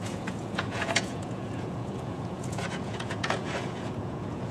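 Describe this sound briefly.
A young Staffordshire bull terrier scuffling and scratching at a wooden fence with her paws.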